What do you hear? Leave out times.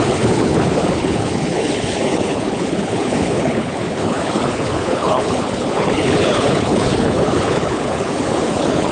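Heavy surf breaking and washing over shoreline rocks, with strong wind buffeting the microphone.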